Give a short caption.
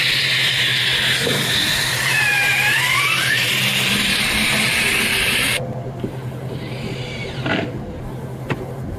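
Cordless drills driving screws into structural insulated panels, their motors whirring up and down in short bursts.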